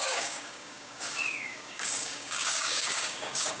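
Mechanical pencil and plastic ruler scraping and sliding on paper in a few short, scratchy strokes, the loudest about a quarter second in. A brief falling squeak comes about one and a half seconds in.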